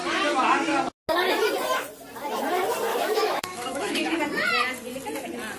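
Overlapping chatter of several people talking at once, with no single clear voice; it breaks off for an instant about half a second in.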